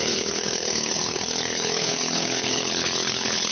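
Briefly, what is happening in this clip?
Small longtail race-boat engines (ketinting, 6.5 hp class) running hard as boats speed along the river: a loud, steady engine drone whose pitch wavers slightly.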